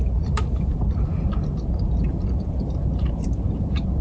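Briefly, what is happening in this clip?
A person chewing a mouthful of soft macaroni cheese, with a few faint scattered clicks, over a low steady rumble inside a car.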